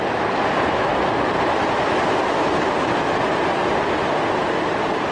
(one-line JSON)
{"title": "Centro Comercial Oasis, P.º del Faro, Maspalomas, Las Palmas, Spain - Waves on the beach", "date": "2021-12-11 16:17:00", "description": "Just the very soft white-noise sound of waves on the beach on our holiday last December. Found myself wondering where this recording was, and remembering the peace of just sitting by the sea and listening to its sighs. It was an amazing sunset at 5pm and we waited and watched while the last of the light sank away behind the waves. It was a holiday, so no fancy heavy equipment - just my trusty EDIROL R-09, still going strong.", "latitude": "27.74", "longitude": "-15.59", "altitude": "7", "timezone": "Atlantic/Canary"}